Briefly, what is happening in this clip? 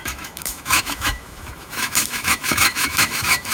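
Hand saw cutting through a dry branch: quick rasping back-and-forth strokes in two bouts.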